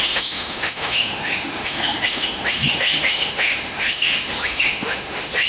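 Small birds chirping repeatedly, about two short high chirps a second, each falling in pitch.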